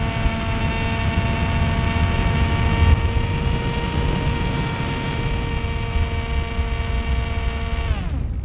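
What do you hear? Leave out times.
Multiplex Easy Star's electric pusher motor and propeller whining at a steady pitch over heavy wind rush on the onboard microphone.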